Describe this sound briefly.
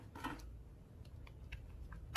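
Slime being squished, stretched and folded by hand, making sticky handling noises in irregular bursts.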